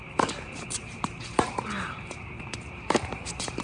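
Tennis rally: sharp pops of rackets striking the ball and the ball bouncing on the hard court, three loud ones about a second or more apart, the loudest about one and a half seconds in, with lighter clicks between.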